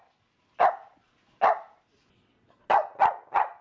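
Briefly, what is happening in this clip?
Boston Terrier barking: short barks, some single and some in quick runs of three to five.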